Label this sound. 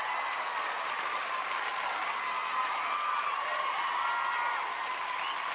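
crowd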